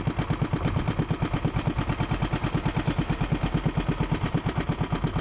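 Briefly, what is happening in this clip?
Small engine running steadily and loudly close by, with a rapid, even pulse.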